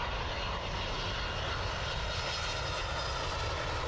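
Twin-jet Airbus A319 airliner at takeoff thrust, lifting off the runway and climbing: a loud, steady rush of jet engine noise with a faint high whine, swelling slightly as it climbs.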